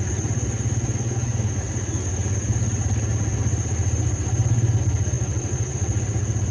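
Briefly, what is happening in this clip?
A small boat's motor running with a steady low hum.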